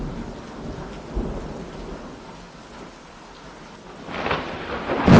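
Steady rain with low rumbles of thunder, building to a loud thunder roll near the end.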